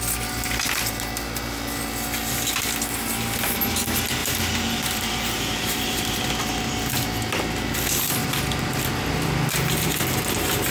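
Cables and plugs being handled by hand: scattered clicks, light knocks and rustling of wires, over a steady low hum.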